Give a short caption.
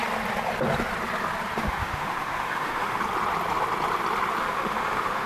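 Shallow stream water rushing steadily over and through the bamboo slats of a traditional fish trap.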